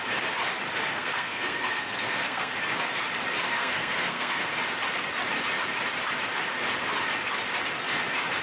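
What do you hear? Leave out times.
A shuttle power loom converted to a rapier loom, running and weaving plain cloth: a loud, steady, fast mechanical clatter of knocks that never lets up.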